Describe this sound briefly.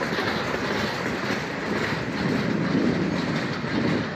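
Cars of a manifest freight train, centerbeam lumber flatcars, rolling past: a steady noise of steel wheels running on the rails.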